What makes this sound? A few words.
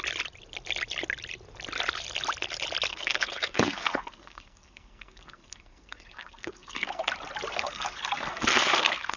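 water splashing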